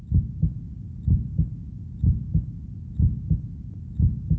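Slow, steady human heartbeat: a lub-dub double thump about once a second, five beats in all.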